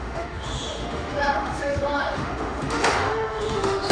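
Squash rally on a glass-walled court: the ball struck by racquets and hitting the walls, with a sharp hit about three seconds in, over background voices.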